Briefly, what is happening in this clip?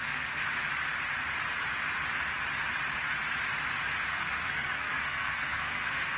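Multi-blade rip saw running steadily, its circular blades spinning and motors humming: a constant whirring hiss over a low hum. The blades are running free, not yet cutting the log.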